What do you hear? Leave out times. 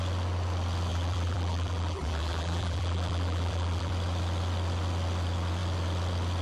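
John Deere 6830 tractor's six-cylinder diesel engine running steadily under load while pulling a four-furrow reversible plough.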